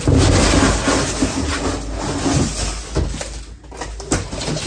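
A large cardboard box being slid up and lifted off a metal shipping crate: cardboard scraping and rustling, with a thump just after the start and a short lull a little past the middle.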